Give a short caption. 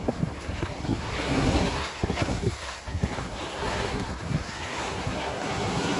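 Wind buffeting the microphone in irregular gusts, over sea waves washing onto the shore.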